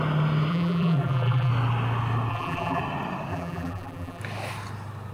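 A motor vehicle's engine running. It comes in abruptly, and its pitch steps down twice as it grows steadily fainter.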